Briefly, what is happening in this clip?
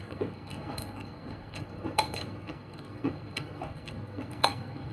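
Metal chopsticks and a spoon clicking and scraping against a ceramic bowl as noodles are stirred, in scattered sharp clicks.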